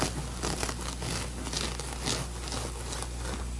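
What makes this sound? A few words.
leather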